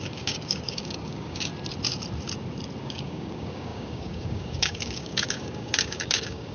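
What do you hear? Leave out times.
Small toy cars clicking and clattering against each other as a hand picks them up.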